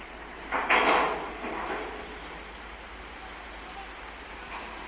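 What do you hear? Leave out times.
Loud metallic clanks of vehicle wheels rolling over a car ferry's steel loading ramp.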